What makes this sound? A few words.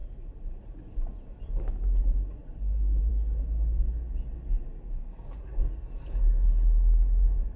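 car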